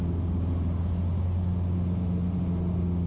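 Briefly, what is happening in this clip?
Piston engine and propeller of a light high-wing aircraft droning steadily, heard inside the cabin during aerobatic manoeuvres.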